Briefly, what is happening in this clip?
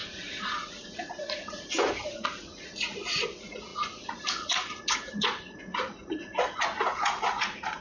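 Close-miked eating: wet chewing and lip smacks, a long string of short sharp clicks, as a man eats chicken curry and bites into a cucumber slice.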